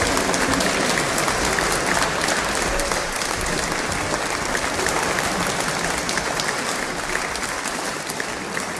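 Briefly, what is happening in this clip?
Audience applauding.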